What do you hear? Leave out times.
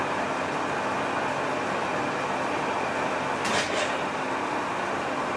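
Colchester Master 2500 geared-head lathe running steadily while a single-point tool cuts a 1.5 mm pitch metric thread in steel.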